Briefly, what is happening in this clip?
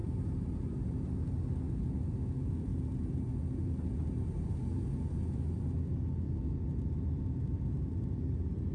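Cabin noise of a Boeing 757-200 in its climb after takeoff, heard from a window seat inside the cabin: the jet engines and airflow make a steady low rumble with a faint steady tone.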